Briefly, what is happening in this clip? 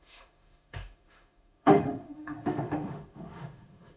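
Items being set down and shifted on a bookshelf: a few light knocks, a sharp knock.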